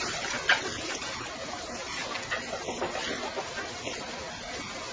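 Gloved hands mixing a mayonnaise-dressed salad in a plastic tub: soft wet squelching and rustling, with a sharper click about a second in.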